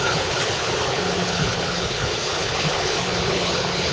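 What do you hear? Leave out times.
Heavy rain and road noise inside a car's cabin, a steady rushing hiss.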